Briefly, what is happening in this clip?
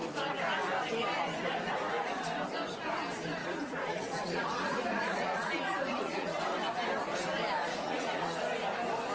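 Many people talking at once in a room: a steady hubbub of overlapping conversations, with no single voice standing out.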